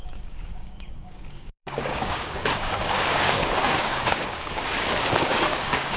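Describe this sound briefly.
Muddy water splashing and sloshing as an Asian elephant stirs and kicks through a mud wallow, a dense, continuous wash of splashes.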